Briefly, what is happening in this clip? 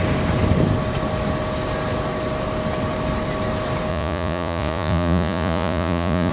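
Fire engine running at pumping speed while hose streams spray, a steady mechanical rumble and hiss carrying a steady whine.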